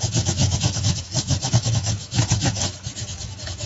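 Coloured pencil shading on paper: a faint, rapid scratchy rubbing of quick back-and-forth strokes, several a second.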